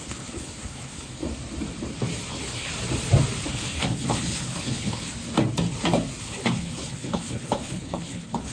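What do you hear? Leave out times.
Ground pork sizzling in a large carbon-steel wok over a running gas wok burner, with a metal ladle clanking and scraping against the wok.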